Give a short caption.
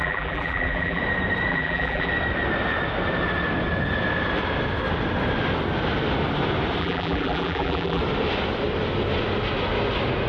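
Airplane engine noise during a landing.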